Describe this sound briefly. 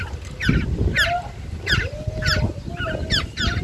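Young black-naped oriole begging for food.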